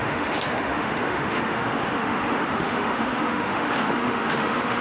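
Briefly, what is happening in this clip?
A person eating by hand: chewing and mouth sounds, with fingers mixing rice against a steel plate. Small clicks are scattered over a steady background hiss.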